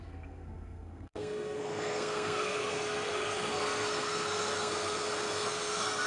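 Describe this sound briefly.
Festool sliding mitre saw and its dust extractor running, heard from a distance: a steady whine over a hiss.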